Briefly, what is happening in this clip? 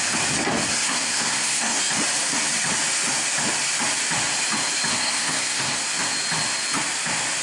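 Saddle-tank steam locomotive standing and venting steam, a loud steady hiss.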